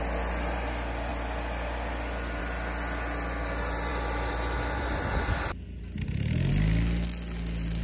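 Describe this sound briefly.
The engine of a Lincoln Weldanpower AC/DC engine-driven welder/generator being started.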